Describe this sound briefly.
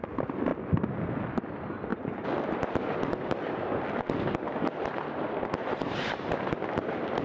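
Many consumer fireworks and firecrackers going off at once: a dense, continuous crackle of bangs and pops.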